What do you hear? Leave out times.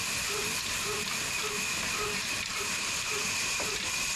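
Old Ruston diesel engine running steadily through its flat-belt and pulley drive.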